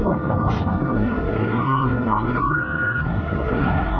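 Sea-Doo FishPro jet ski running at speed over the water, its engine droning under a steady rush of water and wind. About halfway through, a short rising tone rises and then holds for a moment.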